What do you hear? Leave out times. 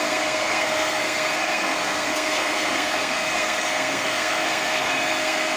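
3D printer running a print: a steady fan hum with the whining tones of the stepper motors as the print head moves, some tones switching on and off with the moves.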